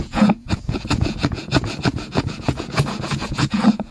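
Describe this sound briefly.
Steel edge tools shaving and paring a sycamore axe handle: many quick, short scraping strokes in bunches.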